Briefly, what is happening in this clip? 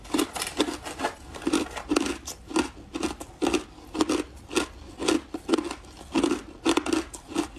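Close-miked chewing of shaved and crushed ice.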